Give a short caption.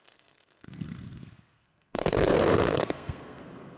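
Aerial fireworks shells at a large display: a fading crackle.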